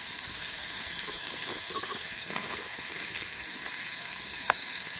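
Pieces of flathead fish sizzling steadily in hot oil in a frying pan over a campfire, with a few faint crackles and one sharp click near the end.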